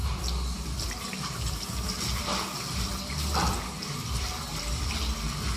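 Kitchen faucet running, its stream splashing onto a freshly etched copper circuit board and into a stainless steel sink as the board is rinsed and rubbed by hand.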